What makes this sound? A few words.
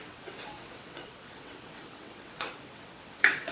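screwdriver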